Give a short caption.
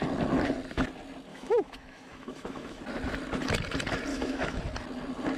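Electric-assist mountain bike ridden down a dirt trail: tyres rolling on dirt and the bike rattling over bumps with many sharp knocks, over a steady hum from the CYC Photon mid-drive motor.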